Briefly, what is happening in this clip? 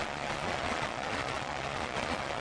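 Steady rushing of a stream, an even hiss of running water with no breaks.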